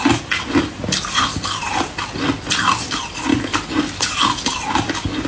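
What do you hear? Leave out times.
Close-miked crunching of compacted shaved ice being bitten and chewed.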